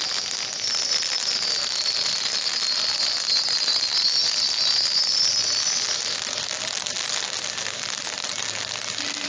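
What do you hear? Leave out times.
Heavy rain falling steadily.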